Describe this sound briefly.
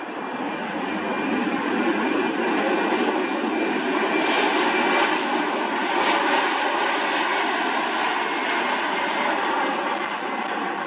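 Twin-engine jet cargo plane's turbofan engines whining and rushing with steady high tones as it rolls past close by on the runway.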